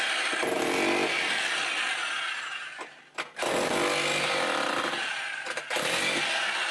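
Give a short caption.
Electric demolition hammer chipping up a tiled floor and the packed soil beneath it. It runs in long loud stretches with several brief stops.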